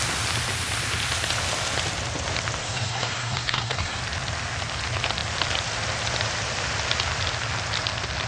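Hard cheese crackling and crumbling as a knife blade cuts through it: a steady fine crackle with scattered small clicks.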